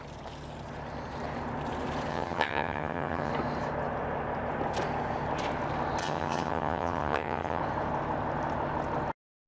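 Water gushing and splashing from the open end of a fixture pipe onto a concrete floor, over the steady hum of a circulating pump; the flow swells over the first couple of seconds, then holds steady. A few sharp knocks come from the pipe connection being handled, and the sound cuts out for a moment near the end.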